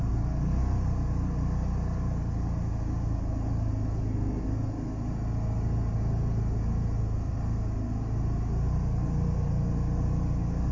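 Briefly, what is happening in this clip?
Can-Am Defender HD10 side-by-side's V-twin engine running under way, its pitch rising and falling a little with the throttle.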